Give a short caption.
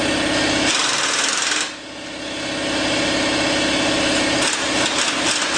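Pneumatic impact wrench running in long runs on a mower deck spindle's pulley nut, to loosen it and take the spindle off.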